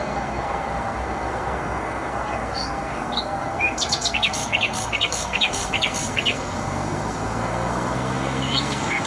Bródno-Podgrodzie, Warszawa, Polska - Trasa Toruńska Nightingale
Recording nightingale singing in bushes close to noisy motorway. Recorder: Olympus LS-11
Warszawa, Poland